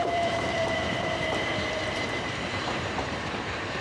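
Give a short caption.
Two coupled Bombardier Class 378 Electrostar electric multiple units passing on the rails. The sound builds up, holds and fades away.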